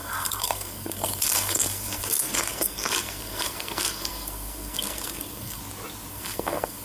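Crunching and chewing of a potato chip, sharp crackly crunches in the first few seconds, then quieter sounds of drinking beer from a glass bottle.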